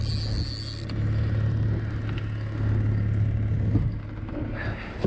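Boat's outboard motor running steadily at trolling speed, a constant low hum, with a few clicks near the end.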